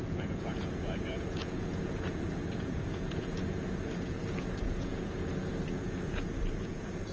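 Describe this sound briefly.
Steady low rumble of an engine running, with faint voices in the background.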